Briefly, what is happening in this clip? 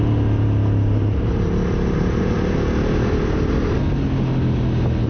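Yamaha MT motorcycle engine running under way, its pitch rising and falling a few times as the rider opens and closes the throttle.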